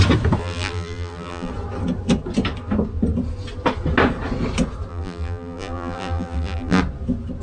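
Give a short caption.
Scattered metallic clicks and knocks of a screwdriver and hand tools working a fitting on water-heater pipework.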